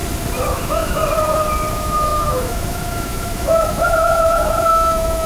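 Two faint, long drawn-out animal calls, each lasting about two seconds and ending on a held, level note. The second begins about three and a half seconds in.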